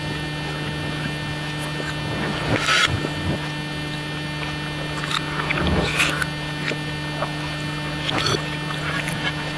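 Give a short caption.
Scattered clinks and scrapes of a fork and knife on a plate of spaghetti, played backwards, over a steady electrical hum.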